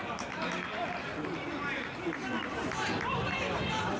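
Players shouting and calling to each other on an open football pitch during play, with a few short sharp knocks among the voices.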